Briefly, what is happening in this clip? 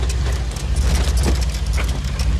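Mercedes-Benz G 500 4x4² engine driving the vehicle over rough dirt and rock. The engine note rises and falls as it works, with tyres crackling over stones in the later half.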